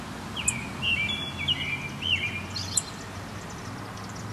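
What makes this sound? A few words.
bird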